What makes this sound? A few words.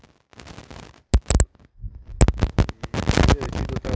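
wind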